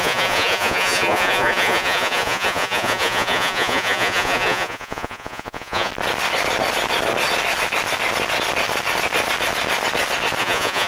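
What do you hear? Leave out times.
Hand-drill friction fire: a wooden spindle spun between the palms grinding in the notch of a wooden hearth board, a faint, steady dry rubbing of wood on wood to build heat for an ember.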